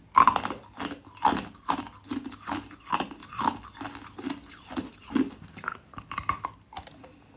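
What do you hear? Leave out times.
Hard clear ice being bitten and chewed: dense, rapid crunching and cracking, with a few louder bites.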